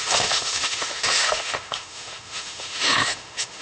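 Large sheets of glossy paper from a model kit's instruction booklet rustling and flapping as they are lifted and turned over, in about three short bursts.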